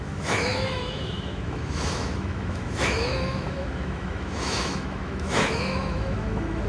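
A man breathing forcefully and audibly, with a series of short hissing breaths in and out, five or six of them about one to two seconds apart. These are the deep exhalations that empty the lungs for the uddiyana bandha abdominal lock.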